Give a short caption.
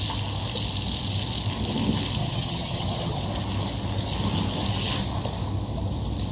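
Water running from a garden hose onto a soaked carpet that is being rinsed: a steady hiss and splatter, over a low steady hum.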